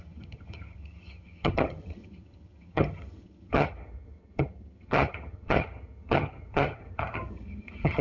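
A hammer striking a tempered glass screen protector about nine times, sharp knocks half a second to a second apart, cracking the glass into spiderwebs.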